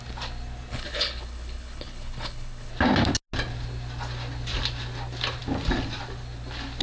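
Wooden chopsticks clicking and scraping against a stainless steel mixing bowl as chicken salad is tossed, with a louder rustling clatter a little under three seconds in, over a steady low hum. The sound cuts out briefly twice.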